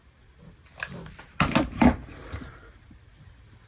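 A hot glue gun being set down: a few quick knocks, the loudest about two seconds in, with soft handling rustle around them.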